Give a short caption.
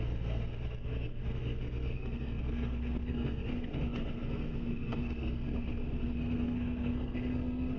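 Engine and road noise of a vehicle driving at highway speed, heard from inside the cab.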